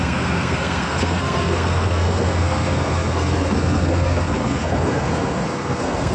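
Diesel truck engine running, a steady low hum that eases off about four and a half seconds in.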